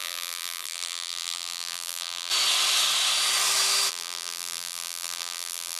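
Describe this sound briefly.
Electric grinder with a cutoff wheel cutting through a motorcycle drive chain.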